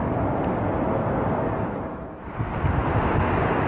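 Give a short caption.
Airport ambience.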